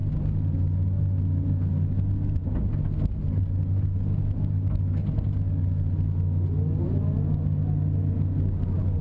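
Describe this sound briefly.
Caterpillar 330 excavator's diesel engine running steadily as the machine digs, swings and dumps dirt, heard from inside the operator's cab.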